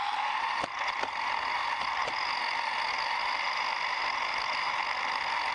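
Radio-controlled car's motor and drivetrain whining steadily at speed, heard from a camera riding on the car, with a few sharp knocks from the rough surface. The sound cuts off suddenly near the end.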